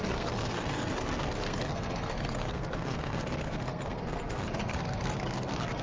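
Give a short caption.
Car engine and road noise inside the cabin while the car is driven at speed, loud and distorted by an over-sensitive microphone.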